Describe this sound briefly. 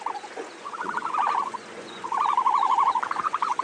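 Frogs croaking. First comes a run of loud, rattling croaks over a steady hiss.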